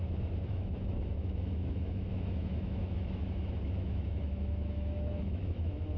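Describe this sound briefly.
Spec Miata race car's four-cylinder engine running at steady revs, heard from an onboard camera as a low, even drone with little change in pitch, mixed with wind and road noise.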